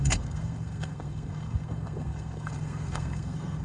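Steady low hum of an escort boat's motor, with short water splashes and slaps, the loudest just after the start.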